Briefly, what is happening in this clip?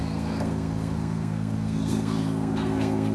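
Dogs playing and wrestling on grass.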